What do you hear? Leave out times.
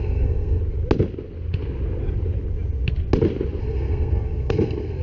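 Aerial firework shells bursting one after another.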